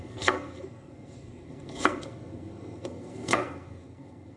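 Knife chopping an onion on a wooden cutting board: three firm strokes about a second and a half apart, with a few lighter taps between.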